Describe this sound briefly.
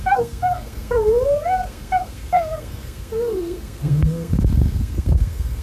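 Miniature Pinscher whining in a string of short, high calls that bend up and down in pitch.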